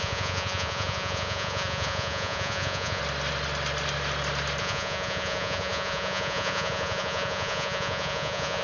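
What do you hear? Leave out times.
John Deere tractor's diesel engine running steadily under load while it drives a front-mounted Vasundhra Super reaper cutting ripe paddy.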